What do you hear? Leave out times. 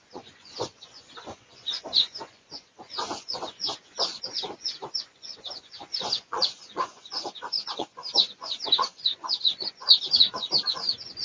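Red junglefowl calling: a steady stream of short, high chirps mixed with clucks.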